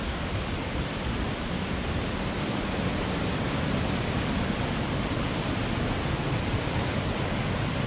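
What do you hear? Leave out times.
Mountain creek whitewater cascading through a narrow rock gorge.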